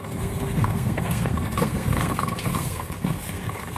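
Inside the cabin of a Lada Niva driving slowly over a rocky dirt track: a low engine and road rumble with frequent knocks and rattles as the car jolts over stones.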